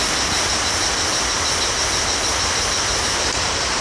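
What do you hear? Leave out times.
Rainforest insect chorus.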